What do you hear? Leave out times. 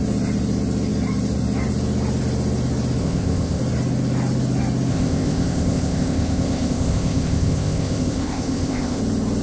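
LS V8 engine in a swapped 1996 Camaro running steadily.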